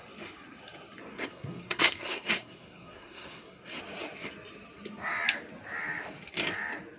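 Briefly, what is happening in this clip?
A snakehead fish's head being split on a bonti blade, with a series of sharp cracks and crunches as the blade goes through the bone.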